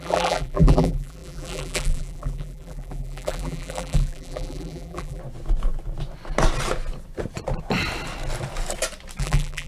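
Foil trading-card packs crinkling and rustling as they are pulled from the hobby box and stacked, with a tearing sound about a second in. The sound comes in short, irregular bursts of handling noise.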